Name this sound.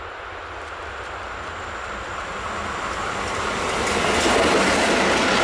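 train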